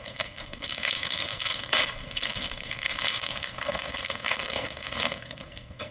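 Foil wrapper of a 2007 Upper Deck Artifacts baseball card pack being torn open and crinkled by hand, with a sharp snap about one and a half seconds in. The crinkling stops near the end.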